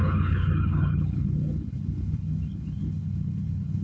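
Steady low hum of room tone, with no distinct event.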